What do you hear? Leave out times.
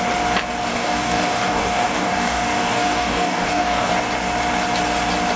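Shopsmith running as a drill press, a steady motor whine, as a 3/8-inch Forstner bit bores shallow counterbore holes into a wooden board.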